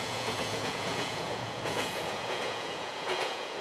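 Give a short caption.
Container flatcars of a freight train rolling past at speed, their wheels clattering over the rail joints in a run of rapid, irregular clicks.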